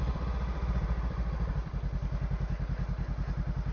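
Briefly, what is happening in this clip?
Honda CB500X's parallel-twin engine on the move, first chugging with an even pulse at low revs.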